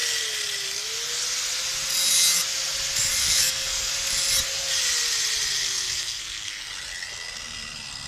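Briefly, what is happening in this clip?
Electric angle grinder grinding a metal bar: a steady motor whine with repeated louder grinding passes as the disc is pressed against the metal, its pitch dipping briefly under load.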